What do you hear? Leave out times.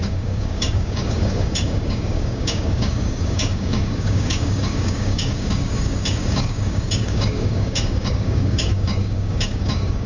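Metra commuter train running at speed, heard from inside the cab car: a steady low rumble of wheels on rail with a quick, fairly even run of sharp clicks over it, as the wheels cross rail joints and the car rattles.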